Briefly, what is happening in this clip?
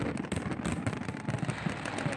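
Fireworks display going off as a continuous barrage, with many bangs and crackles overlapping and no gap between them.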